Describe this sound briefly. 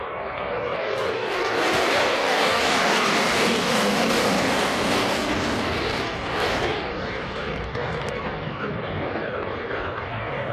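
Four USAF Thunderbirds F-16 Fighting Falcons in diamond formation flying over.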